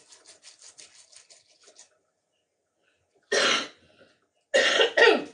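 A person coughing hard three times: once about three and a half seconds in and twice in quick succession near the end. Before that come a couple of seconds of quick, light scraping strokes, about five a second.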